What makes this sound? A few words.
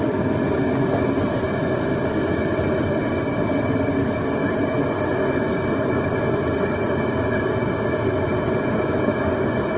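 forge burner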